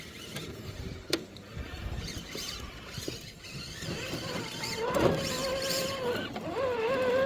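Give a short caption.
Electric drive motor and gearbox of a radio-controlled scale rock crawler whining in short spurts as it creeps over rocks.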